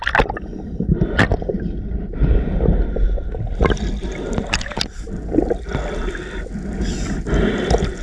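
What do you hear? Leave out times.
Underwater sound heard through a camera housing as a freediver hauls in the shooting line of a reel speargun: a low gurgling, bubbly rumble with irregular sharp clicks and knocks throughout.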